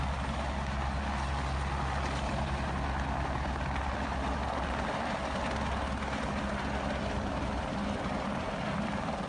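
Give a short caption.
Light helicopter's rotor and engine running loudly as it climbs away and flies overhead.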